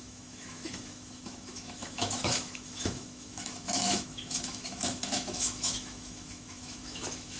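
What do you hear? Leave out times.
Ferrets moving about inside a wooden nest box: short scrapes, scratches and light knocks of claws and bodies against the wood, in several flurries.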